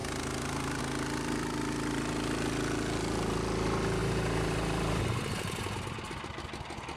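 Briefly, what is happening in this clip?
Predator single-cylinder gasoline engine running under load, belt-driving a large squirrel-cage blower fan that rushes air; the engine is too small for the fan and labours.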